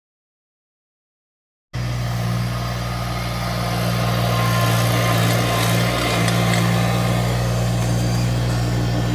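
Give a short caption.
A short burst of noise.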